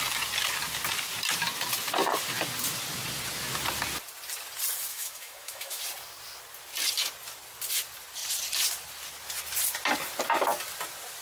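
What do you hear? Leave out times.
Wooden sticks and poles knocking and clattering as they are handled and laid across a pole frame, with rustling between.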